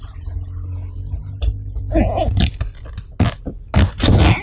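Cardboard shipping box being slid and set down on a tabletop by hand: scraping and several sharp knocks, loudest three to four and a half seconds in, over a low steady hum.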